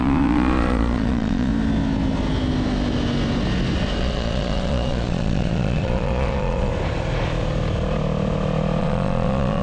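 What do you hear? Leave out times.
Kawasaki Z400's parallel-twin engine under way, its note rising and falling with the throttle and gear changes, over a steady rush of wind on the helmet-mounted microphone.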